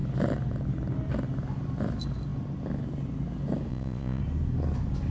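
Female ragdoll cat in heat purring steadily close to the microphone, with short puffs of breath or fur rustle about once a second and a brief high squeak a little after two seconds in.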